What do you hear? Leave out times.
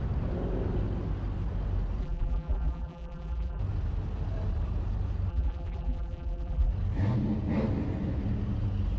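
Classic car engines running as the cruise drives along: a steady low rumble, with the engine note rising and falling a couple of times.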